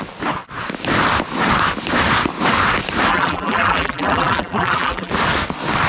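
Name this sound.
footsteps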